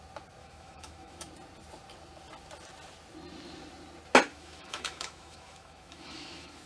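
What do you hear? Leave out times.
Handling of ball-jointed doll parts: scattered light clicks and short rustles.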